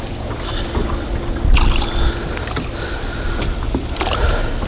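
Wind rumbling on the microphone over water lapping and swirling as a casting rod's tip is swept through the water beside a fishing boat, with a sharp knock about one and a half seconds in.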